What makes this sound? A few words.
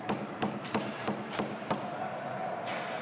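rink boards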